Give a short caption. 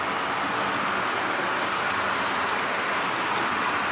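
H0-scale Roco Re 465 model electric locomotive hauling a heavy train of 20 metal four-axle freight wagons: the wheels run on the track with a steady rolling noise and a faint motor hum.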